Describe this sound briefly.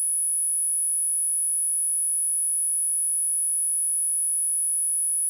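A single pure sine-wave test tone, high-pitched at roughly 10 to 11 kHz, held perfectly steady in pitch and level. It is a speaker test and cleaning tone.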